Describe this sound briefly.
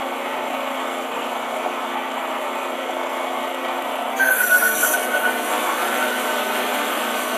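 Wood-Mizer EG100 board edger's small engine running steadily.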